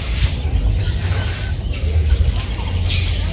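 Birds chirping in short, high calls over a steady low rumble of wind noise.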